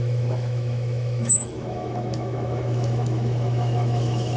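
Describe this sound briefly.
Electric pottery wheel's motor humming steadily as the wheel head spins, while wet clay is coned up and down under the hands. Four sharp clicks stand out over the hum.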